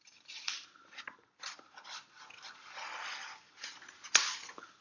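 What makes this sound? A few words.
paper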